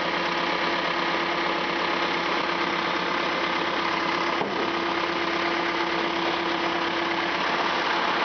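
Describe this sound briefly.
Diesel engine of a Terex backhoe loader running steadily, a continuous even sound with a faint steady tone over it.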